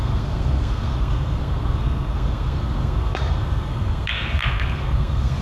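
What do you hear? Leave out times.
Snooker break-off: a sharp click of the cue tip on the cue ball.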